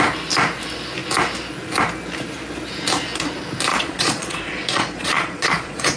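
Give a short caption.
Knife chopping celery into small pieces.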